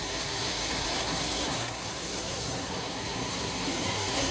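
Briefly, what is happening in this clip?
Engines of vintage tractors running steadily as a line of them drives past one after another.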